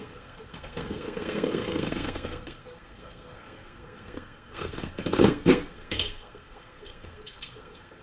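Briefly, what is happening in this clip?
A cardboard case of sealed hobby boxes being cut and opened by hand.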